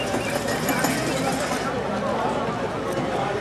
Santigo de Cuba, delante de mercado
Santiago de Cuba, Cuba, 8 August 2004, ~18:00